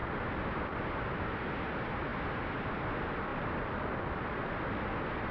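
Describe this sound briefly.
Onboard sound of a Freewing 737-800 RC jet in flight: a loud, steady rush of airflow over the camera mixed with the running of its electric ducted fans, with a faint steady whine underneath.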